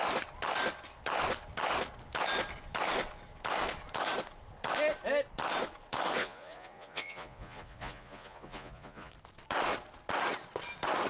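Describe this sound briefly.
Rapid pistol fire at steel targets.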